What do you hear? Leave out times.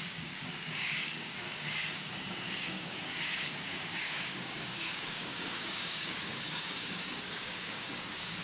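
Ex-Yugoslav Railways class 06 steam locomotive No. 06-018 running past at speed.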